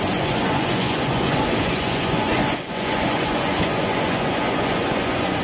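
Facial tissue bundling packing machine running with a steady mechanical clatter and hum, conveyor and pushers moving packs along. There is a brief louder click about two and a half seconds in.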